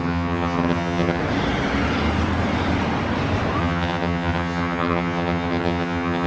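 Steady road traffic noise from a busy multi-lane road: cars and motorbikes running past, with a low engine drone underneath.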